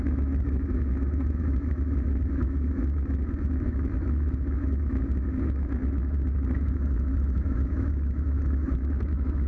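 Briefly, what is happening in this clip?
Loud, steady wind rumble buffeting a GoPro's microphone on a road bike descending at speed.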